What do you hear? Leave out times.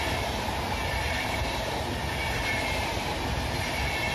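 A DB Class 101 electric locomotive hauling an Intercity train passes at speed.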